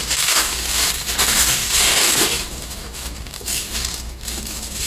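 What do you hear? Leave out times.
Tissue paper stuffing rustling and crinkling as it is pulled out of a leather handbag.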